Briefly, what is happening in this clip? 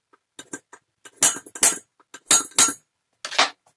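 Spring-loaded center punch snapping against sheet steel.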